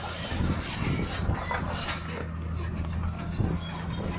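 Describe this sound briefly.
Bulldozer working.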